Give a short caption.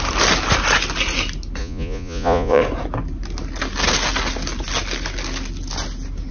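Rustling and crinkling of a Pandora jewellery box and its card insert as a necklace is lifted out and pulled free.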